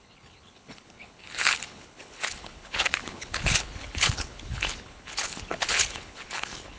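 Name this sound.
footsteps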